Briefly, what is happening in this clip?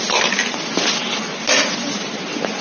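Eggs being cracked on the rim of a steel mixing bowl: a few sharp taps and clicks of eggshell on metal.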